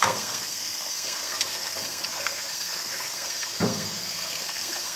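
Water sloshing and swishing in a stainless-steel pot as hands wash rice. Two sudden knocks sound, one just after the start and one near four seconds.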